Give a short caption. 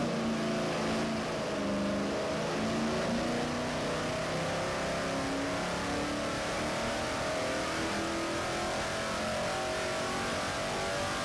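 Chrysler 360-based 408 cubic-inch stroker V8 with a Holley carburetor running on an engine dyno.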